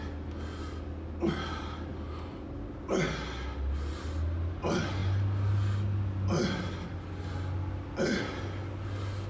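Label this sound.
breathing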